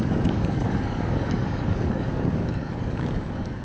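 Steady wind rush on a helmet microphone, mixed with the road noise of a Kingsong S22 electric unicycle's street tyre rolling on asphalt at riding speed. It eases a little near the end.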